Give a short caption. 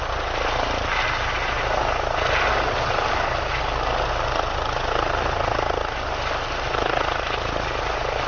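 Lifeliner 3 air ambulance helicopter, an Airbus H135 twin-turbine with a ducted tail rotor, hovering low near the ground. Its rotor and turbine noise runs loud and steady throughout.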